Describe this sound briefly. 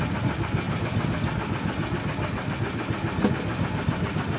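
Small gasoline engine of a fishing boat running steadily, with a fast, even firing beat.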